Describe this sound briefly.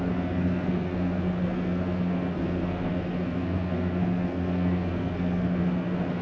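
Fan running steadily: an even rush of air over a low, constant motor hum.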